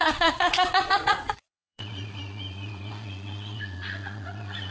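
A burst of rapid, high-pitched laughter that stops about one and a half seconds in. After a short gap comes a steady low hum with faint high warbling sounds over it.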